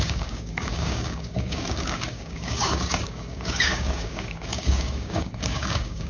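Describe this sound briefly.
Hands scrunching and rubbing salted water spinach stems in a plastic bowl, an irregular run of rustling, crackling strokes.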